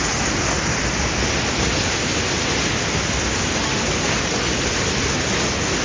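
Floodwater from a rain torrent cascading over rocks close by: a loud, steady rushing of water.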